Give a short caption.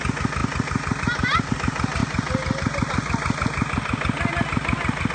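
Single-cylinder diesel engine of a Kubota two-wheel walking tractor running steadily under load in deep paddy mud, its even chugging beat unbroken throughout.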